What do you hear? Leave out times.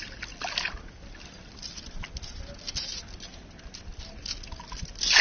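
Water splashing and trickling as a hooked fishing line on a metal chain is worked up and down in the water beside a wooden boat.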